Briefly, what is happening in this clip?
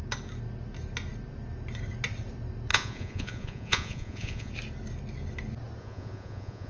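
Metal spoon clinking and scraping against a white ceramic bowl while stirring minced garlic, herbs and olive oil. About a dozen irregular sharp clinks.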